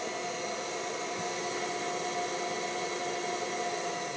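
Three-phase electric motor running unloaded at high speed on a Teco variable frequency drive, overspeeding at about 90 Hz: a steady whirring hum with several steady whining tones. Much of this noise comes from the drive rather than the motor.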